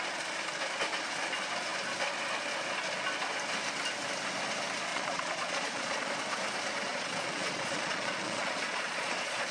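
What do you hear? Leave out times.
Heizohack HM 6-300 wood chipper running and chipping brush and branches fed by a crane grab: a loud, steady crackling and crunching of wood over a steady machine hum.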